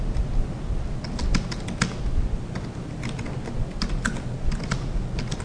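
Typing on a computer keyboard: irregular keystroke clicks, some single and some in quick runs.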